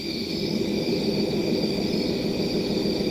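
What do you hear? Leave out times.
Low, drawn-out droning hum of the kind passed around as unexplained 'strange sounds' heard in the sky.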